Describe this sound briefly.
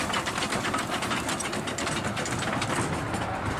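Miniature steam train Pilgrim running past close by with its carriages, a steady rumble full of quick clicks and rattles from the wheels on the narrow-gauge track.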